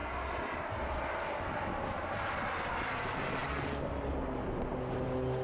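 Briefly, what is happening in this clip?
An airliner passing low overhead.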